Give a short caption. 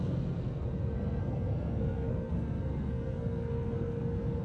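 Jet airliner cabin noise at a window seat: a steady roar of engines and airflow with a steady hum and tone.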